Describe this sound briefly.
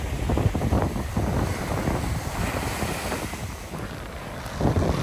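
Wind buffeting the microphone in uneven gusts over small waves breaking and washing up the sand.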